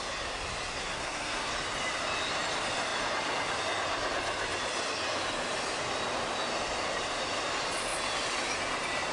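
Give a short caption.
Intermodal freight train cars rolling past at speed close by: a loud, steady rush of steel wheels on rail.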